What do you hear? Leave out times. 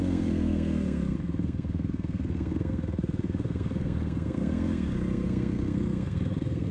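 Dirt bike engine running under load, its pitch rising and falling again and again as the throttle is opened and eased off.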